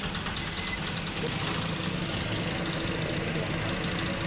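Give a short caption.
Electric band saw for cutting fish running with a steady motor hum while fish steaks are sliced through its blade.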